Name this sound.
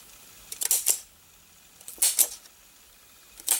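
hole punch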